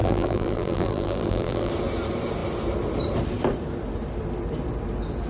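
Pieces of mackerel para pickle frying in oil in a pan, a steady sizzle. A single sharp tap about three and a half seconds in.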